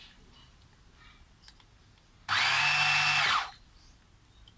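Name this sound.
tillerpilot motor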